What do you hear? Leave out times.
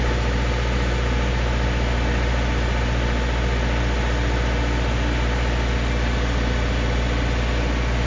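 Car engine idling steadily, heard from inside the cabin as a continuous low hum.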